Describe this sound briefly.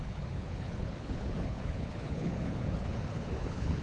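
Heavy storm surf: big waves breaking and sea foam washing ashore in a continuous rush, with strong wind buffeting the microphone.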